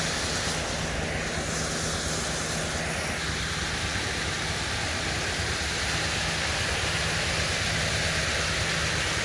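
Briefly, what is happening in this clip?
Shrimp-pond paddlewheel aerators running: a steady motor hum under a constant wash of churning water.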